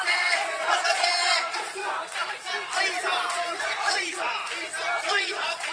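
Mikoshi bearers shouting together as they carry a portable shrine: many voices calling out in repeated loud shouts, one over another.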